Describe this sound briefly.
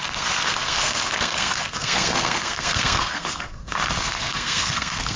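Paper wrapping of a takeaway food parcel crinkling and rustling as it is unfolded by hand.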